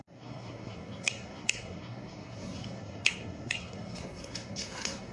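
A handful of short, sharp clicks, spaced a second or more apart, over a steady low hum.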